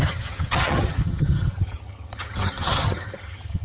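Footsteps crunching in snow, with a few short crunches about a second in and again near three seconds, and small knocks in between.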